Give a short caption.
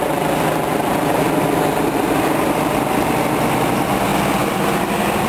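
Small engine of a hydraulic rescue-tool power unit running steadily.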